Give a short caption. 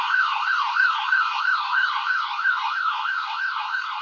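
Police car siren in its fast yelp.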